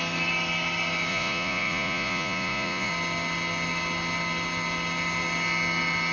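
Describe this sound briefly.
Electric motor of a woodworking machine running steadily: an even hum with a high whine over it.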